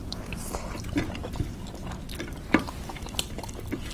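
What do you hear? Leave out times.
Close-miked eating by hand: chewing and biting rice and curry, with many sharp mouth clicks and crunches at irregular intervals.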